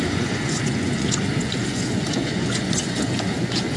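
Train running past, a steady low rumble.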